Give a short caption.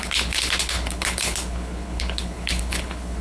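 Plastic packaging of an inkjet cartridge crinkling and crackling as it is handled and opened. The crackling comes in spells.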